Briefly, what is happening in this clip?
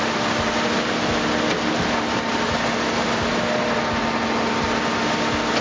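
Diesel engines of a concrete mixer truck and a concrete pump running steadily and loud while the mixer drum turns and discharges concrete down its chute into the pump hopper.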